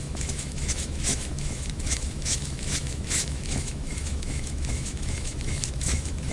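A stainless steel soft-tissue scraping tool drawn in short, quick strokes over oiled skin on the back, about three strokes a second, each a brief scrape. A steady low hum sits underneath.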